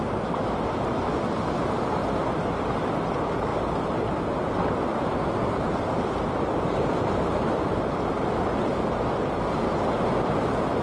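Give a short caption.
Steady wash of sea surf, an even rushing noise with no distinct impacts or engine note standing out.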